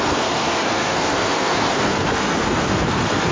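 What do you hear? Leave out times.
Glacial meltwater torrent pouring out of the ice cave at a glacier's snout: a loud, steady rush of churning white water.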